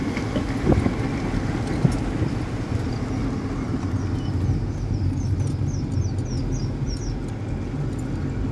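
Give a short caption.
Steady road noise of a moving car heard from inside the cabin.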